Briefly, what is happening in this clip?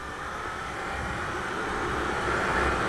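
Kawasaki Ninja 250's parallel-twin engine pulling hard.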